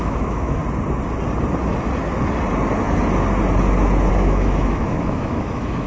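Street traffic going by alongside, a steady rumble of cars that swells about three and a half seconds in as a vehicle passes close and then fades.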